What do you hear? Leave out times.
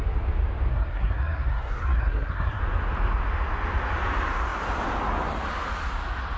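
Jet engines of a Boeing 737 on the runway.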